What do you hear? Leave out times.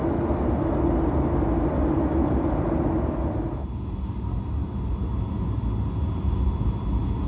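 Cabin noise beside the wing of a Boeing 737 MAX 8 in flight: a steady rumble of the CFM LEAP-1B turbofan and airflow with a strong droning hum.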